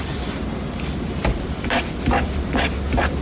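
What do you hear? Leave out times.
Felt-tip marker writing numbers and brackets on a paper worksheet: a series of short, faint scratching strokes.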